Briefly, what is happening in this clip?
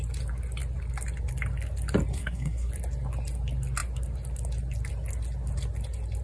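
Cats eating shredded chicken from plates, with soft chewing under a steady low rumble.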